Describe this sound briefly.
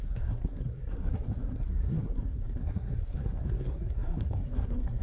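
Wind buffeting the microphone of a camera on a road bicycle riding at speed: a steady, loud low rumble.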